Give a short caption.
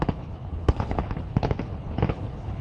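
Nagaoka aerial firework shells bursting in a series of sharp bangs.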